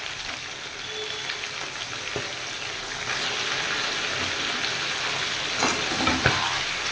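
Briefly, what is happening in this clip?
Chicken and potato pieces sizzling in hot oil in a metal kadai.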